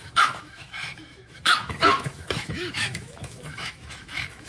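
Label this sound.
dog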